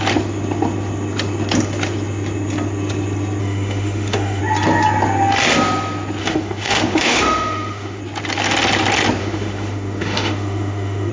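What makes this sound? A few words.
sewing machine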